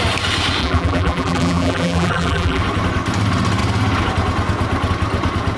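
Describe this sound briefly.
Motorcycle single-cylinder engine started after a fingerprint-sensor unlock: a couple of clicks.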